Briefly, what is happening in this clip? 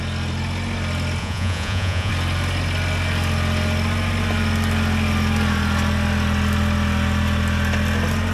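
Kubota BX23S compact tractor's three-cylinder diesel engine running steadily.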